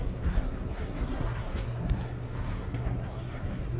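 Open-air ballpark ambience: faint, scattered voices of spectators over a steady low rumble, with a faint click about two seconds in.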